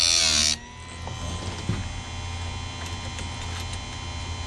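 Electric chain sharpener's grinding wheel grinding a saw-chain tooth, cutting off under a second in. The motor then runs on with a steady hum, the wheel spinning free, with a light click about two seconds in.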